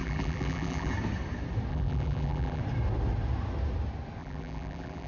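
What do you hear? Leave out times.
Light rail train running: a steady low rumble of wheels on track.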